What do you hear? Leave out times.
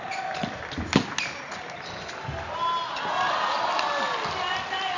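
Table tennis rallies: the celluloid ball clicking off the players' bats and bouncing on the table in quick, irregular series of sharp clicks.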